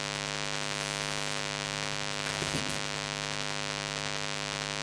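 Steady electrical mains hum with many overtones, the buzz of the recording setup, with a brief faint sound a little past halfway.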